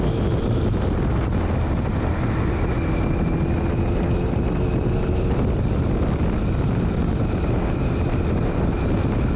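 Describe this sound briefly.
2001 Kawasaki ZRX1200R's carbureted inline-four engine idling steadily.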